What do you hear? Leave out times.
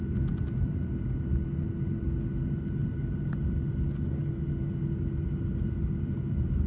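Jet airliner engines heard from inside the cabin: a steady low rumble with a constant hum, unchanging throughout, as the plane sits or taxis on the ground before takeoff.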